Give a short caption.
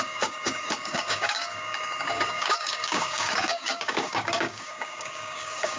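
Screwdriver clicking and scraping against the screws of a water pump motor's rear fan cover as they are undone: an irregular run of sharp clicks and scrapes.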